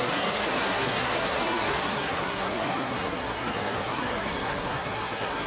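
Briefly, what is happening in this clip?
Swollen, fast-flowing river water rushing in white-water rapids.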